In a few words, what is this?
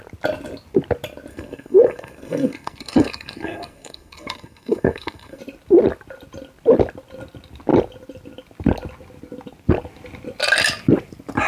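swallowing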